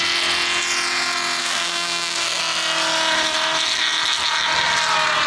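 Off-road race vehicle's engine running hard at high revs as it speeds past and away, its pitch easing slightly downward.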